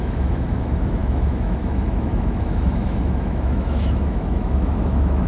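Steady low rumble of a car running, with one brief click about three and a half seconds in.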